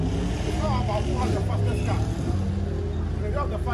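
Car engines idling with a steady low rumble, under men's voices talking.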